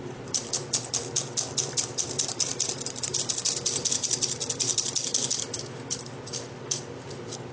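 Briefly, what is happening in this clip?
Stainless-steel mesh sieve tapped and shaken to sift cake flour and baking powder.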